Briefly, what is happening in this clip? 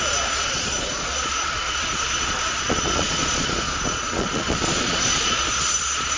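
Jet car's jet engine running at idle, a steady high whine with several fixed tones that holds unchanged throughout, with crowd chatter beneath it.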